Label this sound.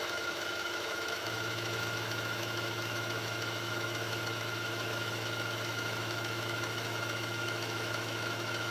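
milling machine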